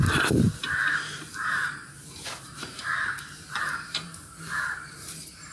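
A crow cawing over and over, short rough caws about every half second with a pause in the middle. A low thump just after the start is the loudest sound.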